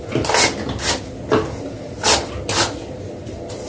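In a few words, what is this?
vegetable peeler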